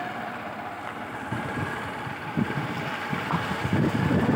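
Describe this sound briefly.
A two-wheeler riding through the streets, with wind buffeting the microphone over the engine. The engine's whine rises steadily as it picks up speed several times.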